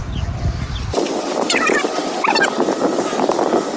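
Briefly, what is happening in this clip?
Wind rumbling on the microphone on an open golf course, with faint bird calls.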